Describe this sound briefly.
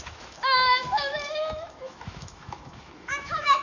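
Young children squealing and shouting in play, in two bursts.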